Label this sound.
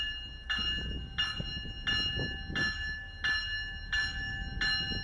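railroad bell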